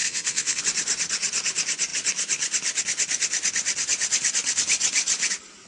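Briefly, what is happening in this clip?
Bow-less hand drill: a royal empress tree (paulownia) spindle twirled back and forth between the palms.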